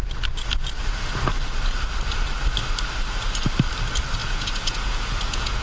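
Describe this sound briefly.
Metal climbing gear, carabiners and cams on a harness, clinking and jangling in scattered bursts over a steady low rumble.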